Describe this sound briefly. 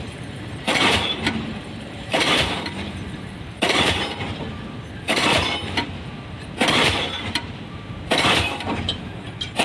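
Diesel pile hammer driving a 500 mm round concrete pile.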